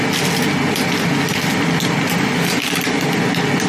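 Metal spoon scraping into a soft, crumbly baked cookie on baking paper, giving a few light clicks and crackles. Under it runs the steady hum of an air fryer's fan.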